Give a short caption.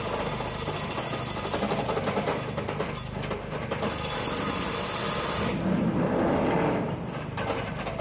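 Excavator-mounted sheet-piling and pre-boring rigs at work over their diesel engines, making a loud, rapidly pulsing machine noise.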